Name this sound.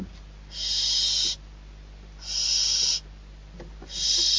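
owl chick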